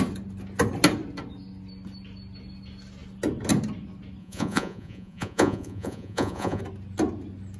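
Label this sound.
metal handling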